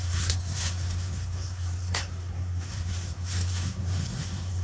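Dry leaves and twigs rustling and crackling as a wire cage live trap is worked into place on the ground, with one sharper click about two seconds in, over a steady low rumble.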